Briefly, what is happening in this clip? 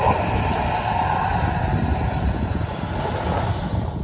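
Audi Q7 e-tron SUV driving through deep snow with its wheels spinning and churning up snow, a steady rushing noise.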